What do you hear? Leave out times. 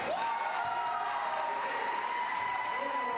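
A basketball game on a hardwood gym floor: a ball being dribbled and bounced, and sneakers squeaking in short high chirps. Voices and shouts from players and crowd run underneath throughout, echoing in the large hall.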